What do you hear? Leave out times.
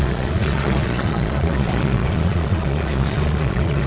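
Wind buffeting the microphone as a steady low rumble, with a couple of brief crinkles from the clear plastic mesh weigh bag being held open.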